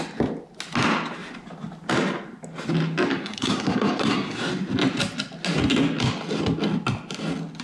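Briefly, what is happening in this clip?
Thin wooden trim strips being pried off a wooden roof panel with a small hand tool.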